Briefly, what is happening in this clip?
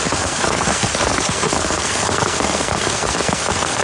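Heavy rain pouring steadily, a dense, even patter of drops with no let-up.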